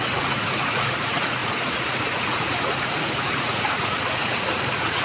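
Shallow rocky river running over stones and pebbles: a steady babble of flowing water.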